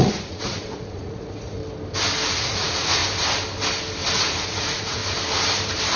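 A ceramic mug set down on a wooden table with one sharp knock; then hands working soft dough on a floured countertop, pulling off pieces and pressing them, an uneven rustling, patting noise.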